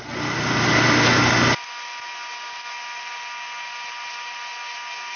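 Metal lathe drilling a spinning bronze workpiece with a drill bit fed from the tailstock chuck: a loud, noisy cutting sound for just under two seconds, then an abrupt drop to a quieter steady whine with a fixed tone.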